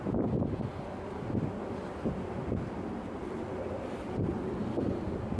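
Wind buffeting the microphone in several short, irregular gusts over a steady rush of wind and water.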